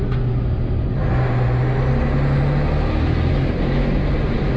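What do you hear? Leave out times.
Rába S16 racing truck's D2156 inline-six diesel running hard under load, heard from inside the cab, its low note rising and falling as the truck is driven round the track.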